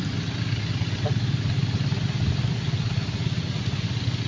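A low, steady engine drone that holds even throughout.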